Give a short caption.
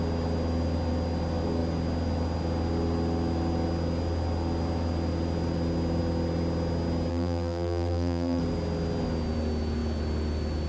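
Cessna 172 Skyhawk's piston engine and propeller droning steadily in climb, heard inside the cockpit through the headset intercom.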